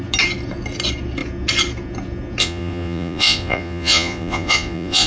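Metal spoon clinking and tapping against a container while curry powder is scooped out and measured: about a dozen light, irregular clinks.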